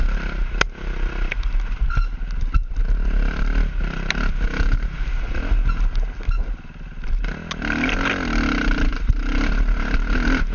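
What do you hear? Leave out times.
Off-road motorized vehicle's engine running and revving up and down continuously while riding over rough dirt trail, with clattering and scraping and several sharp clicks over heavy low wind rumble on the microphone.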